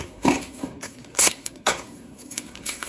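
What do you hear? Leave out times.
Foil-and-plastic Pokémon booster packs being handled: scattered crinkles and light clicks and taps as the packs are moved about and picked up.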